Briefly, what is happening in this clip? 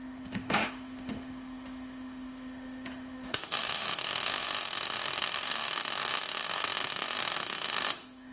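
Small MIG welder striking tack welds on steel plate, kind of outside the welder's range for the thickness.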